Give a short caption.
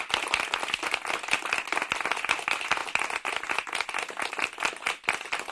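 Audience applauding: many hands clapping in a dense, steady patter that keeps up without a break.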